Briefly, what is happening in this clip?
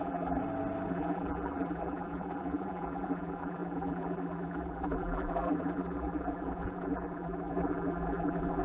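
Motorcycle engine running at road speed under steady wind noise on a handlebar-mounted camera.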